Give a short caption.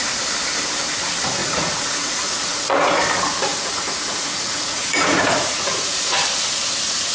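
Kitchen tap running hot water into a stainless steel sink full of pots and pans, filling it for washing up.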